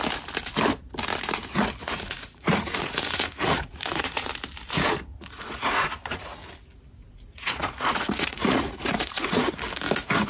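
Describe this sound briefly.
Thick clay slime with a crunchy snow-fizz texture being pressed and folded by hand, giving a dense run of crackly, crushing pops.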